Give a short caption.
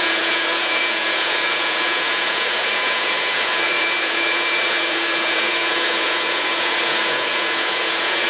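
A vacuum cleaner motor switched on to power a vacuum-forming box, drawing the heated plastic sheet down over the canopy plug.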